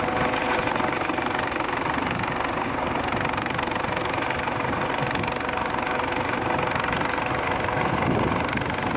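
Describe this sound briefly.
Eurocopter AS365 Dauphin rescue helicopter hovering overhead for a hoist, its twin-turbine engines and rotor running steadily with a steady whine through the noise.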